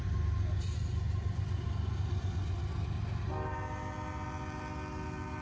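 Union Pacific diesel locomotives passing close with a heavy, steady engine rumble. About three seconds in, the locomotive's horn sounds one long chord of several notes at once, cutting off near the end.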